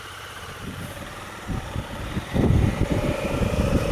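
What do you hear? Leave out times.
Honda Africa Twin CRF1000L's parallel-twin engine idling quietly at a standstill.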